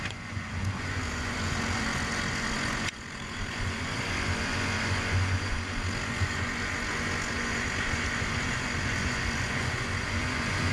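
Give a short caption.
Briggs & Stratton Animal single-cylinder four-stroke kart engine running flat out, heard from on board the kart, its revs climbing slowly along the straights.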